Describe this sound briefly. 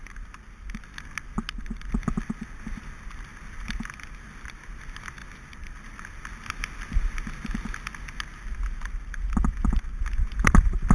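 Mountain bike descending a rough dirt and gravel track: tyres crunching and the bike rattling over bumps, with steady wind noise on the microphone.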